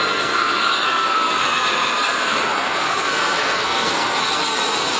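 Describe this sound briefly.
Twin-engine Boeing 737 jet airliners on final approach, engines running loud overhead, with a thin whine that slides down in pitch as one passes. Wind buffets the microphone.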